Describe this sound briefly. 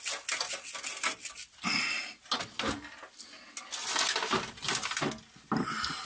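Handling noise from a sheet-metal power supply cabinet being held and shifted against a wall: scraping, rubbing and light taps that come in several bursts with short quiet gaps between.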